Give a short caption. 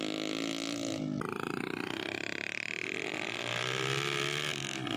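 Small trail motorcycle engines revving while hauling heavy sacks of rice over soft ground, the pitch rising and falling again and again as the throttle opens and closes.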